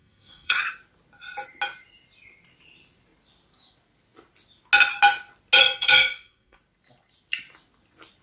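Metal fork and spoon clinking and scraping against a plate while food is cut and picked up: scattered short clinks, the loudest cluster about five to six seconds in.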